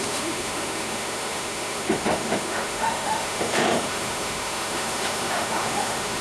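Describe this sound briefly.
Beef tripe and vegetables sizzling in a nonstick wok while a wooden spatula stirs them, scraping and knocking against the pan.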